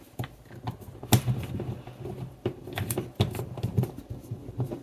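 Irregular light clicks and taps, about a dozen, of glass ink bottles and a fountain pen being picked up and set down on a desk.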